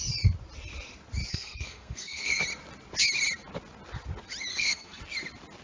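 A series of about six short, high-pitched animal cries, squealing with a bending pitch, coming every second or so.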